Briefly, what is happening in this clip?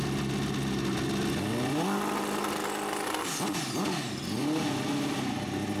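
Pro Street drag-racing motorcycle engines running at a loud, steady idle.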